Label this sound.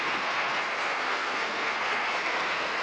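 applause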